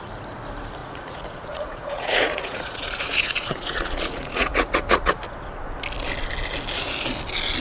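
Wet squelching and scraping as the thin membrane is peeled off a raw liver by hand, with a quick run of about seven sharp clicks about halfway through.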